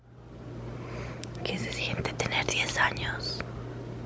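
Someone whispering softly, starting about one and a half seconds in, over a steady low hum.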